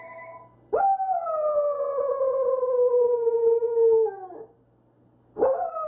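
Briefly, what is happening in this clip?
Pembroke Welsh Corgi howling: four long howls, each starting high and sliding down in pitch, the third wavering down and back up before it ends.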